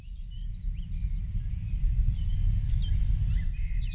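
Small birds chirping and twittering over a low, steady rumble of outdoor ambience, with a quick trill near the end.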